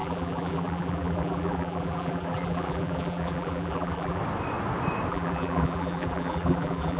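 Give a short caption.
Steady low rumble of the Great Lakes bulk freighter James R. Barker under way, mixed with an even noisy haze.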